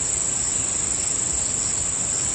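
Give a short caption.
Insects singing in a steady, high-pitched drone over a low rumble.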